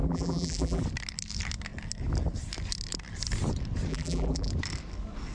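Snow crunching under a person moving about, with knocks and scrapes of aerosol spray cans being picked up and set down, over a heavy low rumble of handling and wind on the microphone.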